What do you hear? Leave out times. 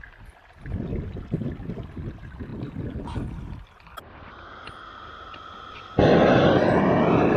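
Water trickling over river stones.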